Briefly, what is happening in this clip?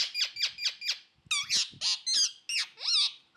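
Parakeet calling.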